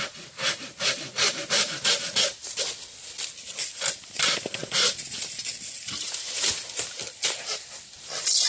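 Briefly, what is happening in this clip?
A bamboo stalk being sawn.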